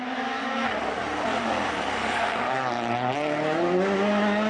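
Rally car engine approaching at speed and growing louder. The revs drop about a second in, then climb again in steps near the end as the car accelerates.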